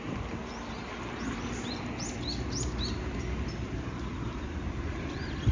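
Small birds chirping a few times in quick succession over a steady low rumble of distant traffic.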